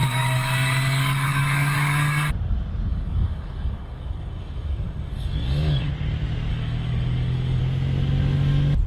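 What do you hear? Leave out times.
PAL-V One flying car driving along a road, its engine running steadily.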